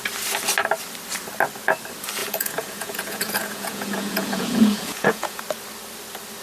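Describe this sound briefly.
Cork pieces and a bent holding strip being set into a glass beaker: scattered sharp clicks and taps against the glass.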